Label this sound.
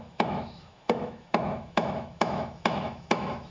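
hammer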